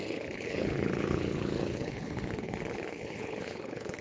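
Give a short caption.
Motorcycle engines running and passing close by in a crowd of bikes.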